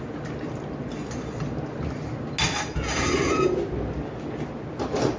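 Steel ladle stirring soup in a stainless steel pot, quiet at first, then a sharp clank of metal on metal about two seconds in with about a second of scraping against the pot. A few more light knocks follow near the end.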